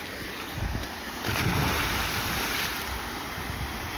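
A person jumping feet-first into a swimming hole: one loud, sudden splash about one and a half seconds in that dies away over a second, over the steady rush of a small waterfall.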